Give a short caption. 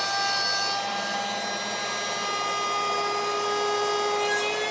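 Router in a router table running with a steady whine while a 1x3 pine board is fed past the bit.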